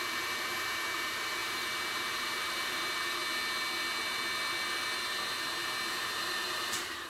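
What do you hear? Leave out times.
Blower-type cooling fans of the test load run at full speed as a four-cell LiFePO4 bank is discharged at about 235 amps, giving a steady whir with several steady whining tones.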